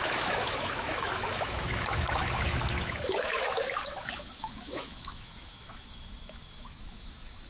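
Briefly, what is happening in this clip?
Shallow stream riffle running over rocks close to the microphone.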